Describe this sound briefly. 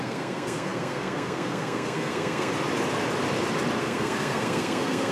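Cartic articulated car-carrier wagons of a long freight train rolling past close by: a steady, loud rumble and rattle of wheels on the rails that goes on without a break.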